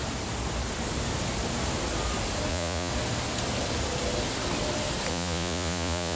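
Steady, even hiss of rain falling.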